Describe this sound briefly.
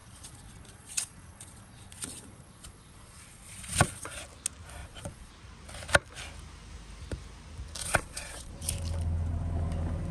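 Kitchen knife cutting onions on a wooden board: scattered sharp knocks and cuts.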